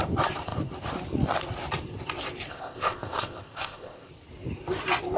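Metal tongs and kitchen scissors clicking and scraping against a metal pizza pan as the cut pizza slices are separated: a run of sharp, irregular clicks, the loudest about three seconds in, with a quieter lull shortly after.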